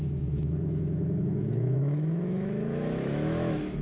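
2018 Mustang GT's 5.0 L Coyote V8 accelerating hard from a standstill, heard from the cabin, with its active exhaust running through an X-pipe in place of the resonators. The engine note climbs steadily in pitch, drops briefly near the end as it shifts up, then climbs again.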